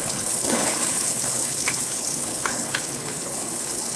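Bluefin tuna steaks searing in a hot frying pan: a steady sizzle, with a few clicks of metal tongs against the pan about two to three seconds in.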